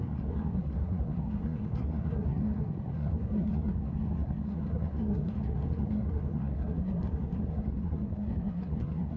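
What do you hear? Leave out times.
Interior noise of a diesel multiple-unit express train running at speed: a steady rumble from the engine and the wheels on the rails.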